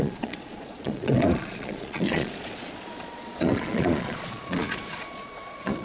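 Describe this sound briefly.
A wooden rowboat being rowed off: a string of oar strokes, each a splash of the blade in the water with the knock of the oar in its rowlock against the boat's side.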